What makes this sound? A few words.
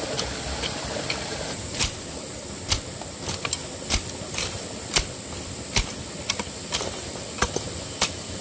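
knocking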